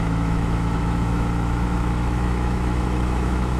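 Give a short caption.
1956 Triumph T110's 650 cc parallel-twin engine running under way, its note slowly rising as the bike picks up speed.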